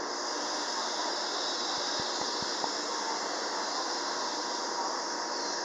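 MBTA Blue Line subway train of Siemens-built cars at an underground station platform, giving a steady high hiss with a faint steady whine under it.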